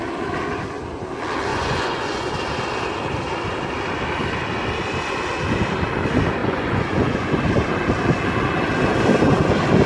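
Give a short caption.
Turbine-powered radio-controlled scale model helicopter (Vario EC-145) in flight: the small gas turbine's steady high whine over the whir of the rotors.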